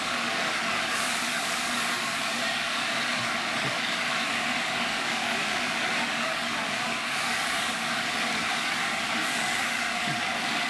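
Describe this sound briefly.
Steam locomotive moving slowly away, with a steady hiss of steam.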